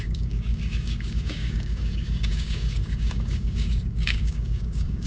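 Soft rustling and crunching of damp shredded cardboard and sawdust spawn as gloved hands pack it into a plastic flowerpot mould, with scattered small crackles, over a steady low hum.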